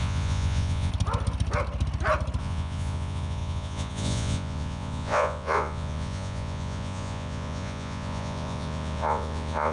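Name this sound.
motorcycle engine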